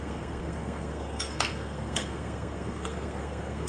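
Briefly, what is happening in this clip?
Sharp metallic clicks and clinks as the solenoid is worked off a tractor starter motor with a T-wrench: about six scattered knocks of metal on metal.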